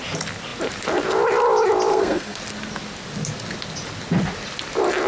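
A hungry kitten cries twice while eating, each drawn-out call lasting about a second: one about half a second in and another near the end, with faint small clicks between.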